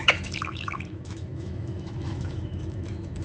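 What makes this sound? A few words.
parrot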